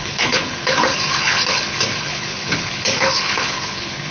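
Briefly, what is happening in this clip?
Chopped onions sizzling in melted ghee in a stainless-steel pot as they are softened, stirred with a spoon that scrapes and clicks against the pot.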